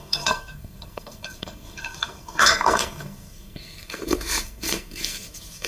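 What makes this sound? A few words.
dishes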